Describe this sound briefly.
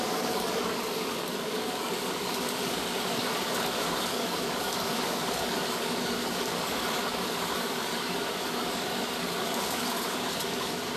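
Electric olive deleafer (olive blower-cleaner) running: a steady hum from its fan and motor with a low steady tone. The olives and leaves fed into its chute by hand make a light rattle.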